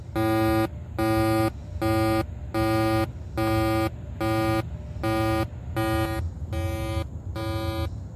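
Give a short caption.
Dish Network satellite receiver's Point Dish signal-meter tone, played through the TV speaker: a steady, evenly paced beep, about thirteen identical pitched beeps, while the meter shows no signal lock.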